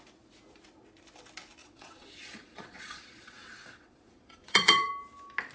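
Dry pancake mix scooped and poured with a plastic measuring cup, with soft rustling and scraping. Near the end a sharp tap sets a glass mixing bowl ringing for nearly a second as the cup is knocked against it.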